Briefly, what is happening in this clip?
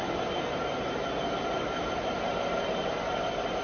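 Large marine diesel machinery running in an enclosed engine room: a loud, steady drone with a constant hum of tones and no pauses.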